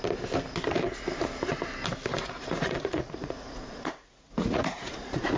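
White plastic reptile tub and its lid being handled: a string of small clicks and knocks of plastic. There is a short dead gap a little past three and a half seconds in, then a couple of sharper knocks.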